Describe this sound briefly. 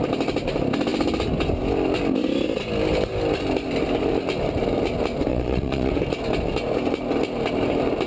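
Dirt bike engine running as the bike rides down a rocky track, with continuous rattling and clatter from the bike over the stones.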